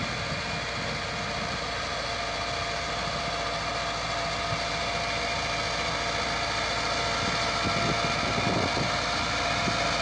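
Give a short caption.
Massey Ferguson 385 tractor's diesel engine running steadily as it pulls a rotavator through the soil, growing gradually louder as the tractor approaches and passes close by.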